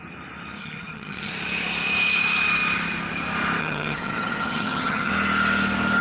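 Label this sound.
engine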